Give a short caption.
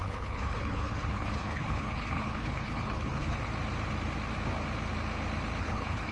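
Heavy diesel engine of earthmoving equipment running steadily.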